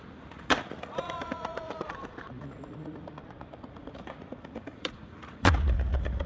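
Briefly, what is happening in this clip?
A skateboard popped for a trick down a set of stone stairs.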